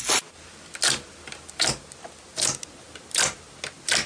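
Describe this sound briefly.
Hands squeezing and kneading slime, making dense crackling and popping.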